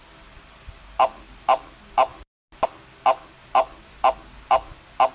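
A short pitched blip repeating steadily about twice a second, starting about half a second in, with a brief cut to silence about two seconds in.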